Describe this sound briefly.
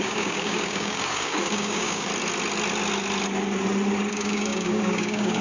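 Diesel engines of an Eicher 551 and a Kubota 4501 tractor running at high revs with a steady, slightly wavering note.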